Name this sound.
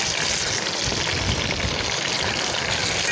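frying food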